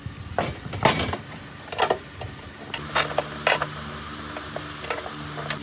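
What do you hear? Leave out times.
Cordless impact driver hammering as it drives bolts, in two spells.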